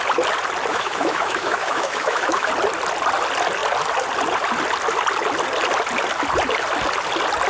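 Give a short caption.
Shallow stream water running over stones along an ice edge: a steady close-up rush with many small ticks and pops from the bubbling surface.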